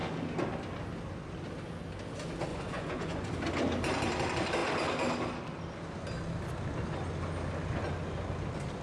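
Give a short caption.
Demolition site: diesel engines of tracked excavators running steadily as they break up concrete rubble, mixed with street traffic passing.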